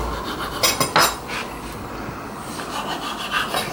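A sharp kitchen knife cutting the crust off a slice of tiger bread and knocking on a wooden chopping board: a few short knocks about a second in, then fainter ones near the end.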